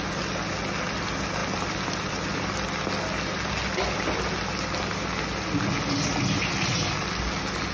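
Creamy chicken and mushroom sauce simmering in a nonstick pan on a gas burner: a steady, even crackling hiss with a few faint ticks.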